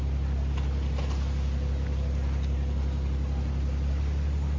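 A boat's engine running with a steady low drone, heard from on board the moving boat.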